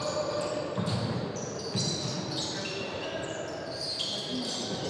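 Indoor football game in a sports hall: many short squeaks from shoes on the court floor, the ball bouncing and thudding, and voices echoing in the hall.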